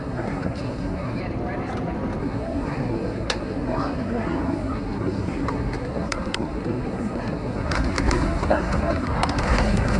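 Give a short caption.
Airbus A321 cabin noise on final approach: the steady rush of engines and airflow with a faint constant hum.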